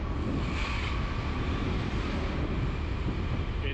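Steady wind rush on the microphone with vehicle and road noise from riding along a paved road, loudest in the low rumble.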